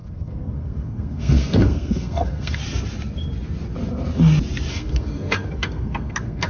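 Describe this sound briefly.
Hands working under a car at the oil drain plug: a cloth rubbing and wiping around the plug and oil pan.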